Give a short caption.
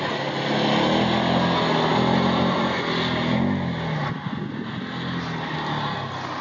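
Off-road 4x4's engine running and revving on a course, its pitch and loudness rising and falling with the throttle.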